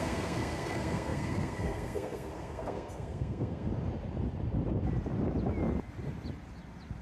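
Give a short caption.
A Great Western Railway Hitachi Intercity Express Train passing close by on diesel power.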